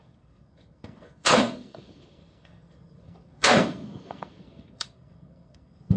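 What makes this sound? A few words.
rifle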